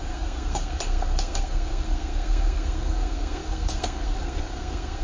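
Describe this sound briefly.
About ten faint, sharp clicks at a computer, several coming in quick pairs, over a steady low hum.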